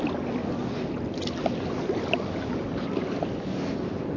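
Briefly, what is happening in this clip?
Steady wash of shallow water with wind on the microphone, and a few faint ticks.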